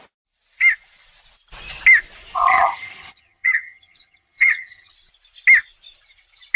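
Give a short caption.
Recorded lure calls of the belkok sawah, a rice-field bird. They are short, sharp call notes repeated singly and in quick runs.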